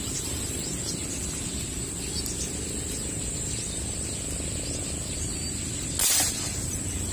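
Steady high insect whine over quiet outdoor background, then, about two-thirds of the way through, a single sharp shot from a CO2-powered airgun fired at a fish in the water.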